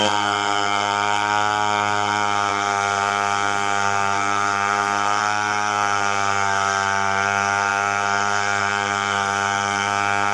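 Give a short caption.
Large two-stroke chainsaw ripping lengthwise through a coconut log, running steadily under load.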